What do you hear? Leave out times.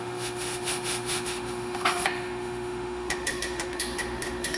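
A small hammer tapping a metal part on a Subaru EJ253 cylinder head to crack it loose from a hollow locating dowel.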